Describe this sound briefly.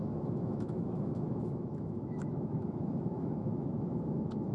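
Airbus A330-300 cabin noise in flight: a steady, loud low rush of engines and airflow, with faint small clicks over it.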